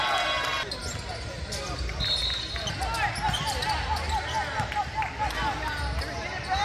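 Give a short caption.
Ball bouncing on a hardwood court during a basketball game in a large echoing gym, with repeated short high squeaks that fit sneakers on the floor. Voices of players and spectators shout throughout.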